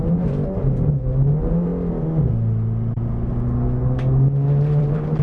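Stage 3 VW MK7 GTI's turbocharged four-cylinder engine accelerating hard under full throttle. Its pitch climbs, falls sharply with a DSG upshift about two seconds in, then climbs again to another upshift near the end.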